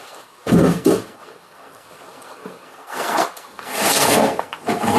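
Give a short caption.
Plastic cleaning-product bottles and containers being picked up, moved and set down in a cardboard box, in irregular bursts of clunks and rustling.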